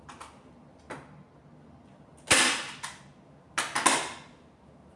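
Staple gun firing staples to fasten fabric to a bed frame: two light clicks in the first second, then a loud sharp snap about two and a half seconds in and a quick double snap near four seconds.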